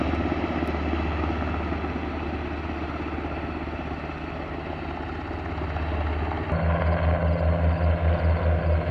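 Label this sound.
helicopter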